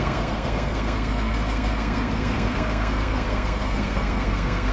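Engine idling steadily with a deep, even hum.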